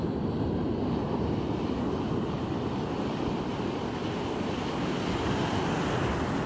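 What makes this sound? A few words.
ocean surf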